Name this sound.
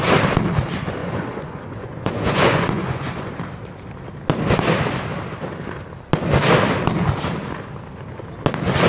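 fireworks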